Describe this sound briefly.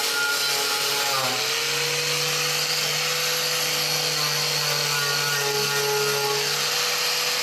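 Electric angle grinder with an abrasive disc running and grinding against wood. Its motor whine drops in pitch each time it bears down and picks up again as the load eases.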